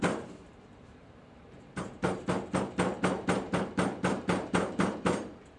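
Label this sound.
rubber mallet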